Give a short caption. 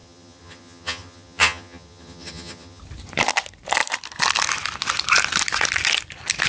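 Plastic and cellophane wrapping being torn and crinkled off plastic surprise-egg capsules, in irregular bursts of crackling with short pauses.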